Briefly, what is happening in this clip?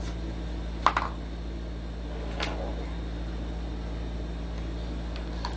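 Steady low hum in a small room, with a few sharp clicks and taps of small plastic toy pieces being handled.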